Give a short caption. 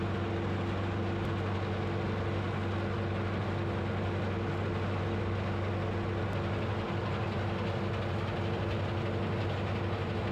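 Massey Ferguson 31 combine harvester running under load while cutting and threshing oats: a loud, steady drone of engine and threshing machinery with an unchanging low hum.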